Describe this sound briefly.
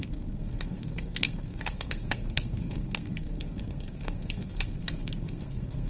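Wood fire burning in a fireplace: a steady low rush of flame under frequent irregular sharp crackles and pops from the burning logs.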